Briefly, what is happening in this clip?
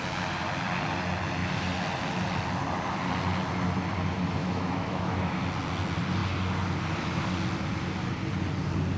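Twin-turboprop Beechcraft King Air taxiing on low power: a steady propeller and engine drone that grows slightly louder as the aircraft turns toward the listener.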